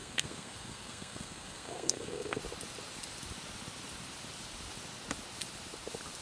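Small wood campfire burning, with about half a dozen sharp crackles and pops spread through a steady faint hiss.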